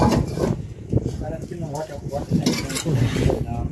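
Voices talking at a distance, with a few sharp knocks from ceramic bricks being handled and laid in mortar.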